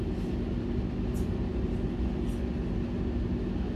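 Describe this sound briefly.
A train running at a station platform: a steady low rumble with a constant hum, broken by a few sharp clicks and knocks.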